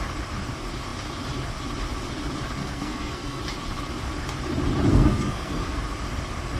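Steady background noise with faint, distant voices, and a low rumble that swells and fades about four and a half seconds in.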